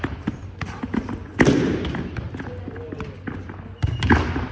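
Football rally in a teqball game: repeated sharp knocks of the ball struck and bouncing on the curved teqball table, ringing in a large echoing sports hall. The loudest hit comes about one and a half seconds in. Spectators' voices can be heard in the background.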